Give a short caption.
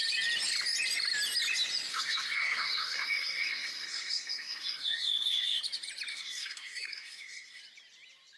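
Birdsong.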